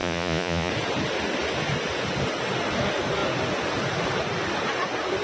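A waterfall's water pouring down in a loud, steady, unbroken rush.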